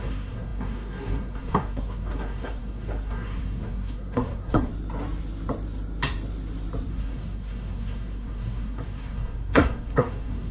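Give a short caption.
Hands kneading minced pork and beef in a white enamel plate: irregular soft clicks and knocks as fingers and the plate hit the enamel and the table.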